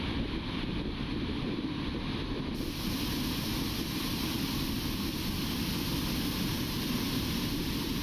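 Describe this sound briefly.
Steady, loud rush of a waterfall, with wind buffeting the microphone.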